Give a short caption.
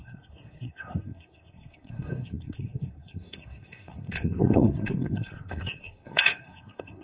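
Young chickens clucking softly while pecking food from a plate, with repeated sharp clicks of beaks on the plate and scattered high chirping.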